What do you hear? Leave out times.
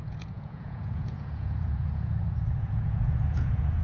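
Low, uneven outdoor rumble that swells and dips.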